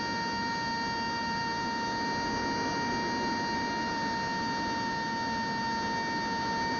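Small brushless electric motor (LT2204 2200KV) spinning a 7x3.5 propeller, a steady high whine at constant throttle with wind rush, heard from a camera aboard the model plane in flight.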